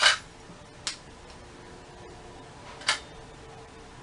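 Kodak Brownie Flash Six-20's shutter tripped, firing a No. 22 flashbulb: a short burst of noise about a quarter second in, a small sharp click about a second in, and another short burst near the end.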